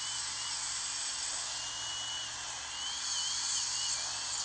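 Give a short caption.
Dental drill whining as its bur works on a molar, finishing freshly placed composite fillings.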